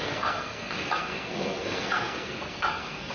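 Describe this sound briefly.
Car-factory body-shop machinery.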